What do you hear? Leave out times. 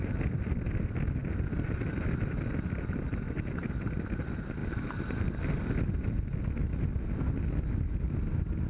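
Honda CB500 motorcycle ridden at speed, heavy wind buffeting on the microphone over its parallel-twin engine running, with a higher engine tone that comes and goes several times.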